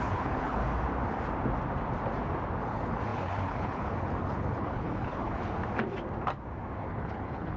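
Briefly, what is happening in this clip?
Steady rushing outdoor background noise.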